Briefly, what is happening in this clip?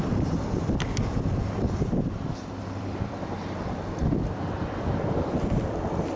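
A steady engine drone with a low hum, mixed with wind noise on the microphone.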